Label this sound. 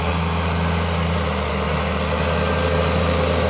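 tractor engine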